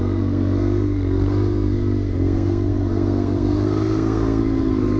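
Low-powered dirt bike engine pulling hard under throttle as the clutch is popped in second gear to lift the front wheel; its pitch climbs, dips briefly a little over two seconds in, then climbs again.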